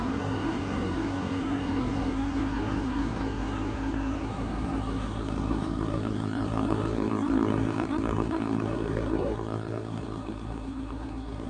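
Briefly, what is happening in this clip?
Dirt bike engine held at high revs while its spinning rear wheel drives an ATV's rear tire into a smoking burnout.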